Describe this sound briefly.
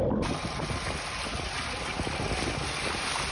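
Muffled rushing and bubbling of churning water, heard through a camera held underwater beside a moving boat, with many small knocks.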